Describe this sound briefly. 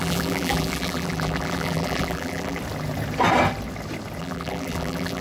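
Chicken curry bubbling steadily as it simmers in a pot.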